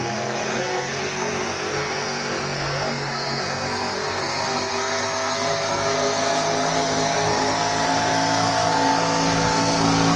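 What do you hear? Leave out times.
Modified pulling tractor's engine at full throttle, dragging a weight-transfer sled down a dirt track. The engine note climbs slowly as the pull goes on.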